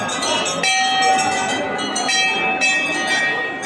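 Hanging brass temple bell rung over and over, a fresh strike about every half second, each one ringing on into the next.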